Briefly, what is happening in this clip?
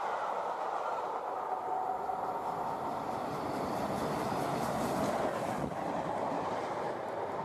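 Steam-hauled passenger train passing at speed, its coaches clattering over the rails.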